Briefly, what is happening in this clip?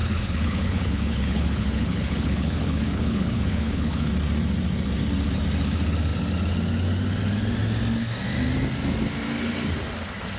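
KTM motorcycle engine running as the bike is ridden slowly through a concrete parking garage.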